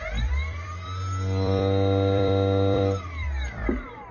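BLDC skateboard motor driven by an e-bike controller, running on a newly found phase and hall-sensor wiring combination. Its whine rises as it speeds up, holds steady for about a second and a half, then falls as it slows, with a sharp click near the end.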